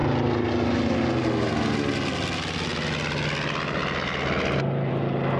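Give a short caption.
North American B-25J Mitchell's two Wright R-2600 Cyclone radial piston engines and propellers droning through a display pass.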